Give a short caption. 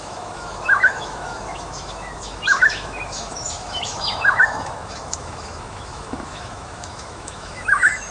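Wild birds calling.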